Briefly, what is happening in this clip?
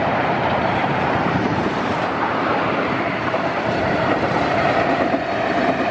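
Diesel-electric locomotives running light, without coaches, along the track: continuous engine and rail noise as they pass.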